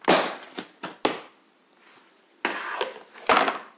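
Plastic storage tub lid being handled and lifted off. A loud knock comes about a quarter second in and two sharp clicks around a second, then two short scraping rustles near the end.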